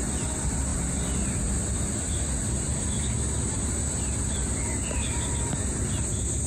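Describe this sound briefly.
Steady high-pitched insect chorus, with a bird giving a few short falling calls now and then.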